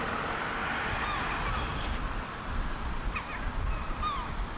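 Gulls calling now and then over the harbour: a few short cries that fall in pitch, over a low steady rumble.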